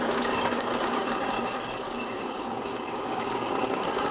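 Drill press running steadily as its bit bores a rivet hole through a carbon-steel skillet.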